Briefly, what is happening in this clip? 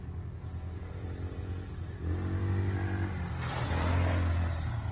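Off-road vehicle engines, ATV four-wheelers, running and revving on a trail, the pitch climbing and falling with the throttle.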